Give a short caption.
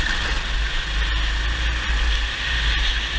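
Racing kart engine running hard at race speed, its note rising and dipping a little with the throttle through the corners. Heard from a camera mounted on the kart, with a constant low rumble underneath.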